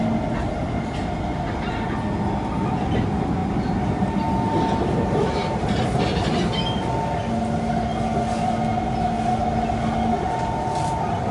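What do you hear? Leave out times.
Kawasaki C151 electric train running at speed, heard on board: a steady rumble of wheels on the rails with a few steady motor tones that come and go, and scattered light clicks.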